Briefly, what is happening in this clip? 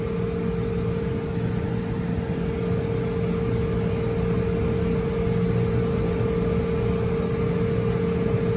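Liebert/Vertiv precision cooling unit running: a steady mechanical hum with a constant mid-pitched tone.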